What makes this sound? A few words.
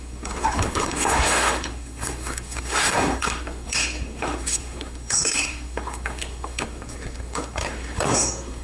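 sewing machine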